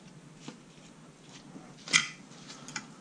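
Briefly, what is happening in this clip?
Metal hand tools clicking and clinking against the engine case and gear as a gear puller is worked onto the gear and held with an adjustable wrench.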